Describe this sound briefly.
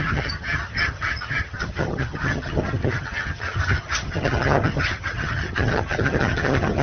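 A penned flock of domestic ducks and geese calling together in rapid, overlapping honks and quacks, excited as feed is brought in and poured for them.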